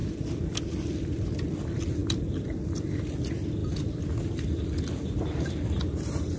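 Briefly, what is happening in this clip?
People eating snake stew, biting and chewing on its crunchy bones, with scattered sharp clicks over a steady low rumble.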